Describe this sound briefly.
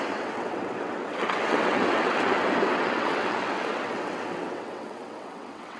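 Sea waves breaking and washing up a sand and pebble beach in surges.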